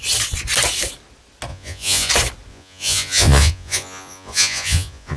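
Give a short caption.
Oiled cloth patch on a cleaning rod being scrubbed through a revolver's cylinder chambers and the metal wiped with a cloth.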